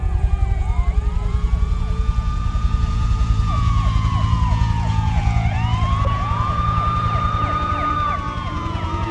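Several police car sirens wailing at once, their pitches rising and falling out of step with one another, over a low, rapidly throbbing rumble.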